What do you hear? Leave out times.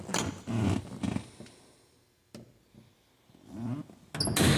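Vinyl front bucket seat of a 1970 Dodge Dart Swinger being handled: the seat back is released and tipped forward with clicks, creaks and rustles.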